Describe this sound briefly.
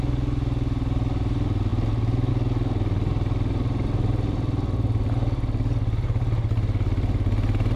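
Motorcycle engine running steadily at a low, even pitch while the bike is ridden along a rough dirt track.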